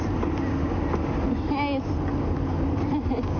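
Engine of an open safari game-drive vehicle running steadily with a low hum as it drives, with a brief voice about halfway through.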